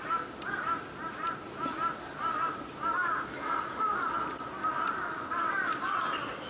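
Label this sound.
bird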